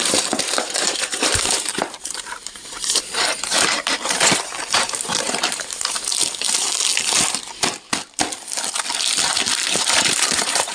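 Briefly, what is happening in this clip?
A cardboard box of chocolate bars being handled and turned over by gloved hands, rubbing against plastic candy wrappers: irregular crinkling with many small clicks and taps.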